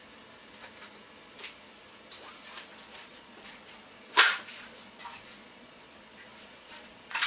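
Rifle's bolt being worked by hand: a sharp metallic clack with a short ring about halfway through, and another clack near the end, with the action moving freely.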